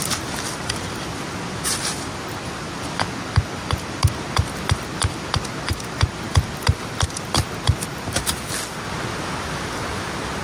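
A run of about fifteen sharp knocks, evenly spaced at about three a second, then a couple of fainter ones, over the soft crackle and hiss of a kindling fire burning in a folding metal fire stand.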